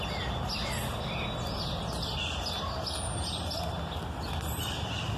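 Several birds chirping and calling in the trees, short high notes with a few quick falling whistles, over a steady low background hum. A few soft knocks near the end.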